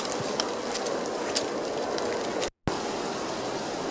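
Dry brush and dead leaves rustling faintly underfoot, with a few sharp twig snaps. After an abrupt cut this gives way to a steady faint outdoor hiss.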